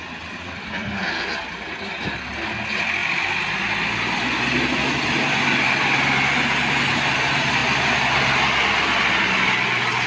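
Diesel farm tractor engine running hard as it hauls a trolley loaded with bricks up a rubble slope, the engine noise getting louder about two and a half seconds in and then holding steady.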